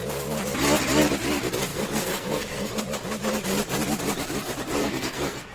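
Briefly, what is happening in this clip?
String trimmer running at cutting speed, whipping through dry grass and weeds, with a steady high engine note and a rush of cutting noise.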